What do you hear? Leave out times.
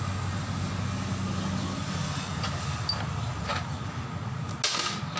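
Metal parts of an air impact wrench clinking and clicking a few times as they are handled during repair, over a steady background hum.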